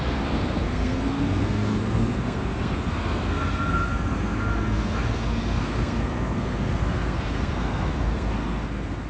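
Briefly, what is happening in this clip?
Wind buffeting the microphone over a steady rumble of passing ships' engines and water.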